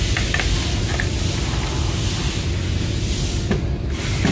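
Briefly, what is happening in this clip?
A steady hiss.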